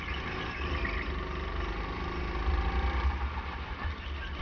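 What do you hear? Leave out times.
Go-kart's motor running on the move as it laps a track, its note swelling and easing with the throttle over a heavy, continuous low rumble of chassis vibration and wind on the onboard microphone.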